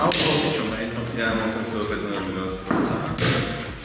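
Sharp knocks of wooden chess pieces set down and chess clocks pressed during fast play: one about a third of a second in and two close together near three seconds, with voices talking between them.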